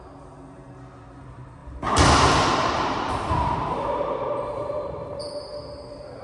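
A single loud bang about two seconds in, echoing in an enclosed racquetball court and ringing for a few seconds as it dies away.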